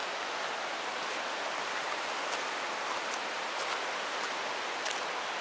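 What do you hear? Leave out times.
Steady rushing of water filling the air, with a few faint footsteps.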